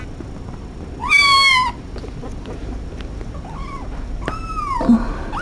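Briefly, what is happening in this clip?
Very young kittens mewing in short, high calls.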